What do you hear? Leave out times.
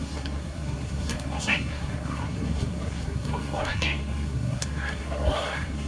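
Indistinct distant voices calling out in short bursts over a steady low rumble.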